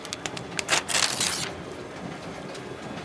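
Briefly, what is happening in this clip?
Office photocopier in use: clicks of buttons being pressed and a few short keypad beeps.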